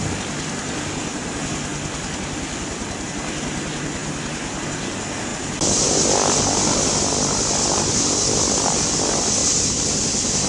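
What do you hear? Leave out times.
AH-1W Super Cobra attack helicopter running on the ground, its turbines and turning rotor giving a steady low hum.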